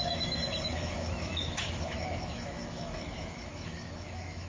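Nature ambience of insects chirping in a steady, even pulse of about three a second, with faint wavering bird-like calls and a low hum, slowly fading. A single sharp click about two seconds in.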